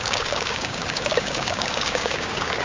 建農里, Taitung City - Streams
sound of the Streams
Zoom H6